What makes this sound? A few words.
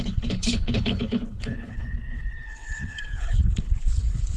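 goat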